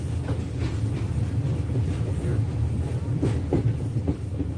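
Passenger train coach running along the track, heard from its open doorway: a steady low rumble of wheels on rails, with a few clacks over rail joints a little past the middle.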